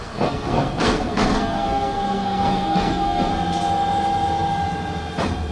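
Hanshin 5500-series electric train running over rail joints with a few sharp clacks. From about one and a half seconds in, the motors give a steady whine that sinks slightly in pitch as the train slows for its terminal stop.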